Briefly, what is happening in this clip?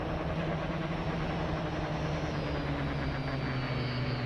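Small multirotor camera drone's propellers and motors, heard from its own onboard camera, running with a loud steady buzzing hum as it climbs.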